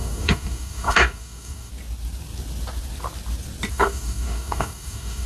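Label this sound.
eating sounds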